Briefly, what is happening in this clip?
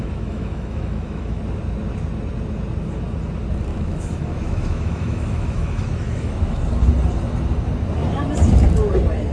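Volvo B9TL double-decker bus's six-cylinder diesel engine idling steadily while standing, heard inside the upper deck.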